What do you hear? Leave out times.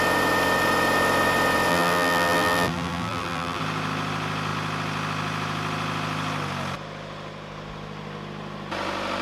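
Boatyard travel lift's engine running.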